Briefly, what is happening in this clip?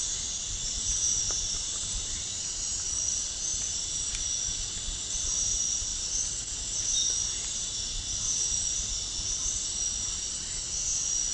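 Nighttime forest insect chorus: a steady, high-pitched trilling of many insects that pulses without a break.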